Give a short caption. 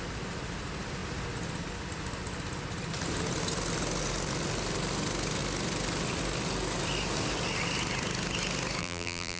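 A 6.5 hp go-kart engine running, heard from on board the kart.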